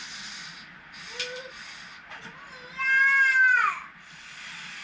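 Huina 1580 metal RC excavator's small electric motors and gearboxes whirring in short bursts as the arm and bucket move, with a louder strained whine about three seconds in that drops in pitch as it stops.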